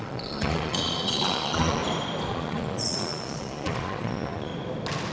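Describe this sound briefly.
Handball rally: the hard rubber ball struck by hand and rebounding off the walls and the wooden floor in a string of irregular sharp smacks, with short high squeaks from the players' shoes on the court floor in between.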